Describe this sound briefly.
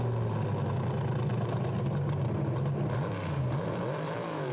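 Big engines of mega mud trucks running loud at a high idle, revved up and back down several times in short blips, with steady spells between.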